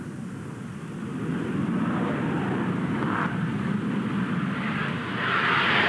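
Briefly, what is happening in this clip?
RAF McDonnell Douglas F-4 Phantom's twin Rolls-Royce Spey engines in full afterburner on the takeoff roll: a deep jet roar growing steadily louder.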